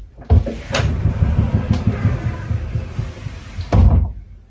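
A cupboard being opened and handled close to the microphone: a knock about half a second in, low rumbling and rustling handling noise, and another knock around four seconds in.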